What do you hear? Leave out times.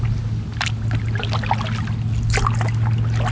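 Canoe on the water: many scattered sharp knocks and splashy clicks of the paddle and water against the hull, over a low steady hum that shifts in pitch now and then.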